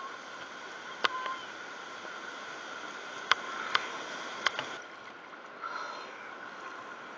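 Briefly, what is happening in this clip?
Sharp, irregular clicks and knocks over a steady hiss: handling noise of a diver's action camera as they walk across the beach carrying scuba gear.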